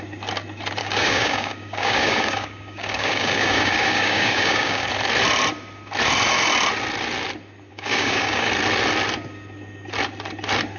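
Kansai Special DFB-1412 multi-needle chainstitch sewing machine sewing a test run on fabric, to check for skipped stitches after needle, looper and feed-dog setup. It stitches in several runs with short pauses between them, and the motor hums steadily throughout. Shorter runs come near the end.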